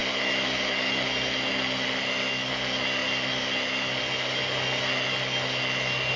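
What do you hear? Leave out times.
Griot's Garage random-orbital car polisher running steadily with a motor whine, its pad buffing a glass stovetop with cutting cream to work out brown burner stains.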